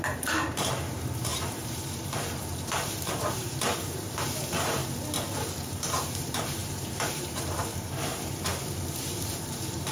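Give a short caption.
Peas sizzling steadily in hot oil in a black iron kadai while a perforated metal skimmer stirs them, scraping and clicking against the pan.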